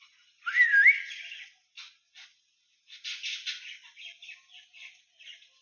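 Rainbow lorikeets calling: about a second in, a loud whistled call that glides up, dips and rises again over a harsh screech. From about three seconds, a run of short, quick chattering chirps follows.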